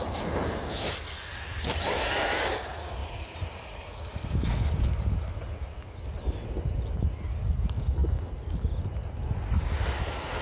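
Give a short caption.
The brushless electric motor of an Arrma Outcast 6S RC truck whines in repeated bursts as the truck accelerates and runs over dirt, with rising and falling pitch on each burst. A steady low wind rumble on the microphone runs underneath.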